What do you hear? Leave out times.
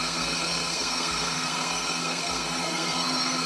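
Mini CNC 2417's spindle motor whining steadily while an engraving bit cuts into a Corian sheet.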